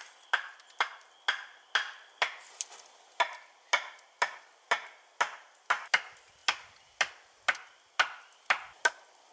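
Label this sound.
knocking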